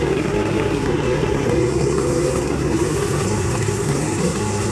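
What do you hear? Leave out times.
Engine of a wooden harbour boat running steadily while the boat is under way, a loud, even drone whose pitch shifts slightly a couple of times.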